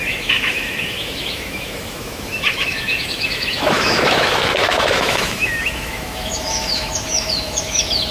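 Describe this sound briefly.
Wild birds singing in the early morning.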